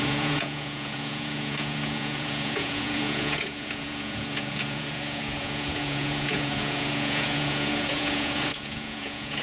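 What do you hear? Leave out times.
A few sharp clicks and taps of plastic and metal as a 2.5-inch SSD in its drive bracket is worked loose from a desktop computer's drive bay. A steady low hum runs underneath.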